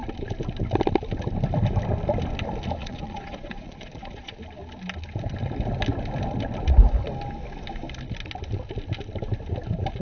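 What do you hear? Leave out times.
Underwater sound picked up by a camera in the sea.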